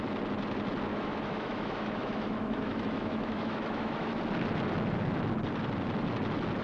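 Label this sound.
machine gun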